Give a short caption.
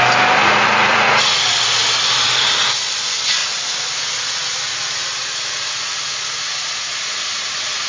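Turbocharged Pontiac Trans Am's 301 V8 running hard on a chassis dyno, its rear tyres spinning the rollers.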